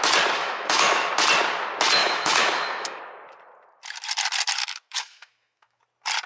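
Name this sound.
gunfire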